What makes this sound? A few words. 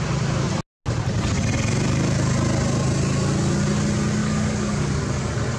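engine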